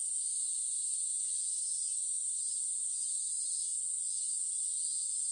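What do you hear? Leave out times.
Cicadas buzzing in a steady, high-pitched drone.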